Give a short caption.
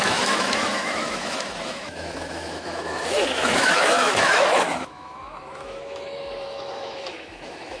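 Honda CRF-E2 electric dirt bike being ridden on dirt, with no engine note: a faint electric motor whine under the hiss of tyres and dirt.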